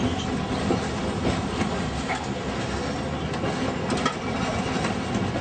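Old-style Dalian tram running along its track: a steady rumble with rattling and irregular sharp clacks and knocks.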